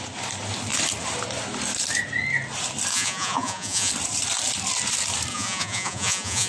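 Scissors cutting through layers of plastic stretch wrap on a cardboard box: a string of short, sharp snips and crinkles of the plastic at uneven intervals.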